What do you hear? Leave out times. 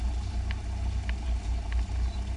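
Cessna 172's piston engine and propeller running steadily at low power, heard from inside the cockpit.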